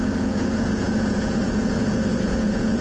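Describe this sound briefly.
Steady drone of a light survey aircraft's engine and propeller in level flight, with no change in pitch or level.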